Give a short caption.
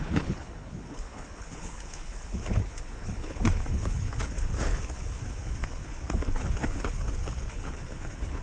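Mountain bike riding down a rocky dirt trail.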